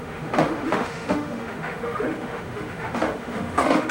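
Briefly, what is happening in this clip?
Scattered light clicks and knocks of a plastic ride-on toy car being handled by a toddler, over a steady low hum.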